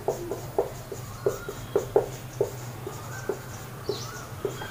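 Marker pen squeaking faintly on a whiteboard in short, irregular strokes as words are written out by hand.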